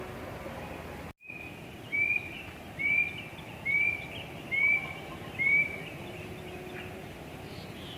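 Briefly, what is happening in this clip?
Outdoor ambience with a bird calling.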